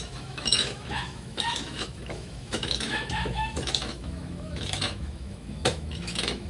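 Brass pipe fitting being screwed onto a steel pipe held in a pipe wrench: irregular metallic clicks and scrapes of threads and wrench jaws, about one or two a second.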